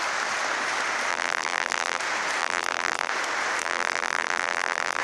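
Audience applauding steadily, a dense crowd of clapping hands.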